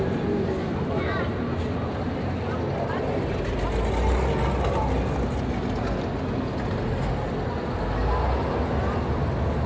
Inside the documenta hall during the documenta 13. The sound of a motor exhibition by Thomas Bayrle. In the background the sound of the exhibition visitors.
soundmap d - social ambiences, art places and topographic field recordings